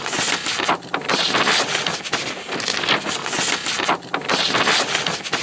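Sheets of paper rustling and crinkling as they are handled and shuffled, an irregular crackle that goes on throughout.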